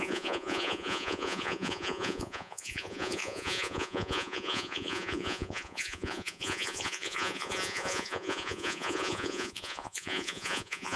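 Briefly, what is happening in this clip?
Close-up mouth sounds of a man eating ramyeon noodles: wet chewing and smacking throughout.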